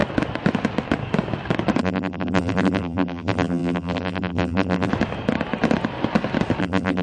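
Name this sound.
fireworks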